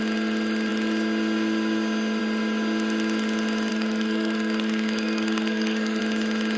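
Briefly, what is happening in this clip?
A steady low hum.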